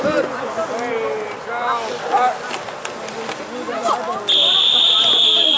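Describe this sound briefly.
Several voices of players and onlookers calling out over one another.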